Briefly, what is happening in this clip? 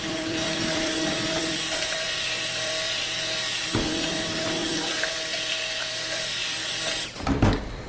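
Cuisinart stick blender whirring steadily in a pitcher of soapmaking oils, blending in goat milk.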